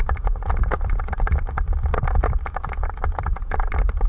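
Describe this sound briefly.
Mountain bike riding fast down a rough dirt trail: tyres on dirt and a dense, irregular rattle and clatter of the bike over bumps, with heavy wind rumble on the microphone.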